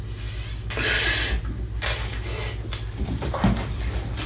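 A breath blown into a disposable exam glove to inflate it as a balloon: a rush of air about a second in and a weaker puff just after two seconds. Then come faint rubbing and handling sounds as the inflated glove is twisted closed.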